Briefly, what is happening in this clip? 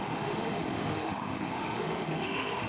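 Motorcycles riding round inside a steel-mesh globe of death, their engines revving hard and running without letup in a loud, steady drone that wavers slightly in pitch.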